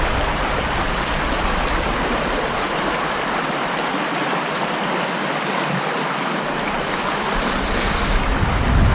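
Steady rush of a small stream's flowing water, with wind starting to buffet the microphone near the end.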